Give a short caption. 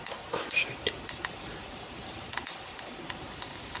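Dried red chillies and whole seeds sputtering in hot oil in a small pan as a tempering: sparse, irregular pops and crackles.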